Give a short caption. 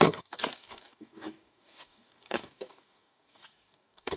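Chunks of rotting wood and bark being tossed into a wooden raised bed, landing with irregular knocks and crunches.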